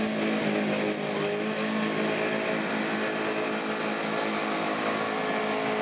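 Garden-class pulling tractor's engine running flat out at steady high revs while it drags the weight-transfer sled.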